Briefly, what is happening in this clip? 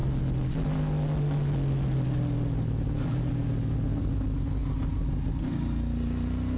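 TA2 race car's V8 engine, heard inside the cockpit, at full throttle: the engine note climbs through two quick upshifts, pulls long.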